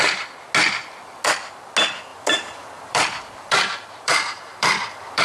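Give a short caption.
Sledgehammer pounding steel wedges into the saw cuts of a stump to split it apart.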